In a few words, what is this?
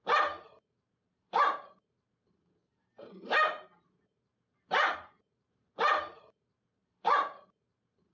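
dog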